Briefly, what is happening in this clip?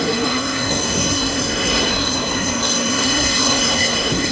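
Tenryu Hamanako Railroad diesel railcar creeping out of the depot yard, its wheels squealing high on the curved yard track and points, over a steady low engine drone.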